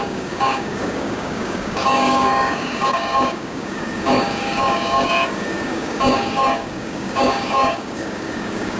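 Milling cutter on a Hwacheon L1 2500 double-column machining center cutting AL6061 aluminium at 8,000 rpm: a high whining tone that comes and goes in bursts over a steady noisy background, one long burst about one and a half seconds in, then several shorter ones.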